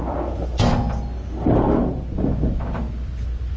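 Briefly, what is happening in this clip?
Knocks and scraping of freshly sawn wooden slabs being handled.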